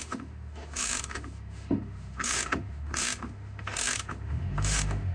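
Hand socket ratchet clicking as it turns the upper engine mount bolts in repeated strokes, about one every three-quarters of a second, over a steady low hum.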